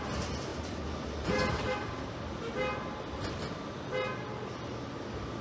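A handful of short, irregularly spaced horn toots, the loudest about one and a half seconds in, over the steady low running hum of a New Flyer DE60LFR diesel-electric hybrid articulated bus heard from inside the cabin.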